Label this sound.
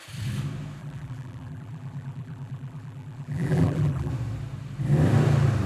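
car engine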